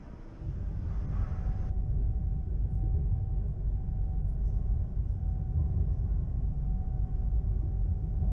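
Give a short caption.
Train running at speed, heard from inside the carriage.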